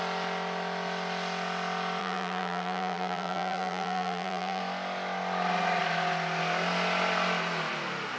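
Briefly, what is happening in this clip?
Diesel drag semi truck doing a burnout.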